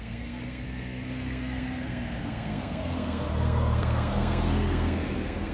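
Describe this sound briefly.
Road traffic.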